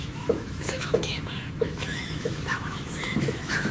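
Dry-erase marker on a whiteboard, a string of short strokes with brief squeaks about every half second and a light scratchy rasp between them.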